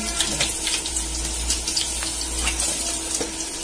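Fish slices deep-frying in hot oil: a steady sizzle with scattered crackles.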